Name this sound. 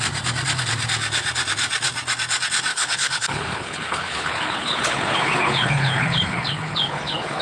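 bamboo rubbing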